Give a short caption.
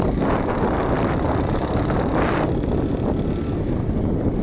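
Motor vehicle engine running while driving.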